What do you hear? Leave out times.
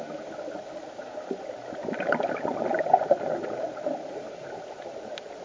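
Scuba regulator exhalations heard underwater.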